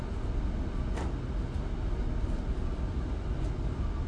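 Steady low rumble of room background noise, such as ventilation, with no speech. A single faint click comes about a second in.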